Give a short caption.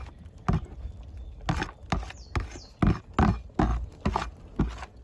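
A spoon knocking and scraping against a plastic bowl as mashed bitter ball is emptied into a steel pot of sauce.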